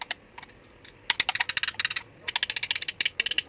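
Metal spoon clicking and tapping against a mixer beater, scraping whipped cream off it into a bowl. The clicks come in quick runs, with a short pause about half a second in.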